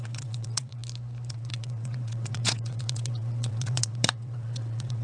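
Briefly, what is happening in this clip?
Close handling noise: dense irregular crinkling, rustling and small clicks, like plastic or cellophane being handled near the microphone, over a steady low hum.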